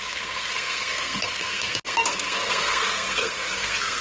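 Sliced potatoes sizzling in oil and masala in a pressure-cooker pot while a steel spoon stirs them. A steady frying hiss runs under a few scrapes and clinks of the spoon against the pot, around the middle.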